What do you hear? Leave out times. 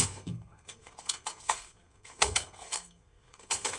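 Plastic clicks and clacks from Nerf Maverick toy blasters being handled.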